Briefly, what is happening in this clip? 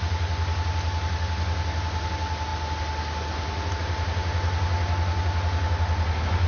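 Diesel-electric locomotive approaching with its engine running, growing louder as it nears.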